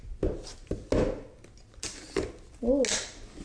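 Cardboard trading-card boxes and their plastic wrapping being handled and opened: a series of irregular sharp clicks and snaps, the loudest about a second in, with some light rustling of wrap.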